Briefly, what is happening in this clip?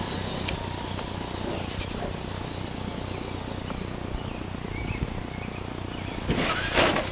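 Traxxas E-Maxx electric RC monster truck running on a dirt track, mostly distant and faint.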